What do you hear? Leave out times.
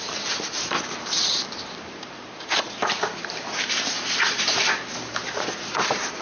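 Paper and card rustling and sliding as a CD box set's booklet and photo inserts are handled.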